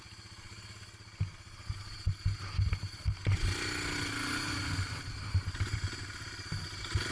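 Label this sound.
ATV engine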